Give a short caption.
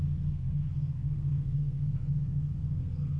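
Stadler GTW diesel-electric train running steadily along the line at speed: a constant low drone of the running gear and power pack.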